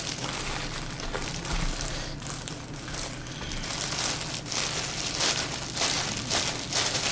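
Disposable plastic gloves crinkling and rustling as gloved hands squeeze and shape seasoned rice into rice balls, with soft irregular crackles.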